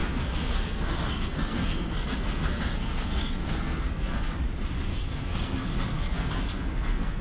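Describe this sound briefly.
Freight train wagons rolling past close by, their wheels clattering over the rail joints.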